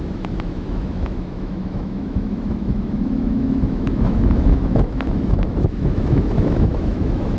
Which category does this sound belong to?
Sound effects > Natural elements and explosions